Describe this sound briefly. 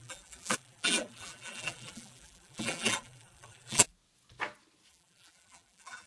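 Rusty sheet-steel parts of a hurricane oil lamp being taken apart by hand: irregular clinks, knocks and short scrapes of metal.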